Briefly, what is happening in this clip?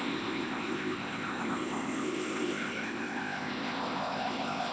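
Hyundai 210 excavator's diesel engine idling steadily, with a steady low hum.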